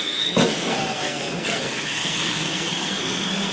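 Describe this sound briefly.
Two electric R/C monster trucks racing at full throttle: a high motor and gear whine rises and holds.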